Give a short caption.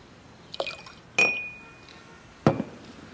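Glassware handled.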